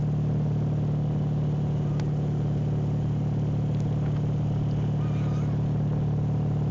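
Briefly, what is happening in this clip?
Motorboat engine running steadily at towing speed, with rushing wake water.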